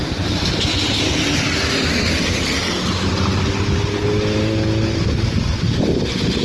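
A Volkswagen Golf hatchback drives past on a wet road, its tyres hissing on the water, with a steady engine note that rises a little as it pulls away.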